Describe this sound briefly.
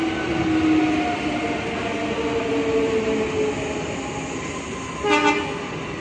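ICF Medha electric multiple unit train pulling into a station.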